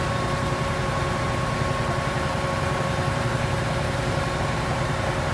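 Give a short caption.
Asphalt-paving train at work: heavy truck diesel engines and road-surfacing machinery running steadily.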